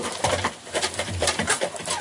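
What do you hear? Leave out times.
A flock of hens pecking feed from a wooden trough, their beaks tapping in quick, irregular clicks, with repeated short, low clucks throughout.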